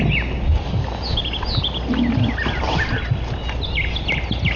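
Wild songbirds chirping and calling in many short, high notes that rise and fall, over a steady low outdoor background rumble.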